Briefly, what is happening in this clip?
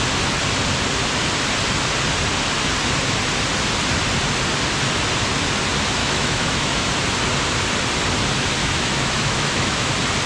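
Waterfall: a steady, dense rush of heavily falling water.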